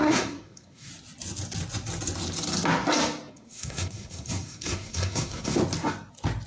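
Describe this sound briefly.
A kitchen knife slicing the tough, scaly skin off a whole pineapple on a cutting board.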